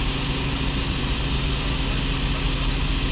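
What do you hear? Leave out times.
Light helicopter in cruise flight heard from inside the cabin: a steady drone of engine and main rotor with rushing airflow noise over it.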